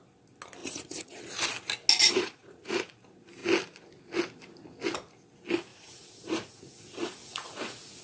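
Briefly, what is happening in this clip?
A mouthful of Catalina Crunch honey graham cereal with milk being chewed up close.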